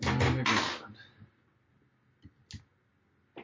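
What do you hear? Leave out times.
Small hard tools and parts handled on a workbench.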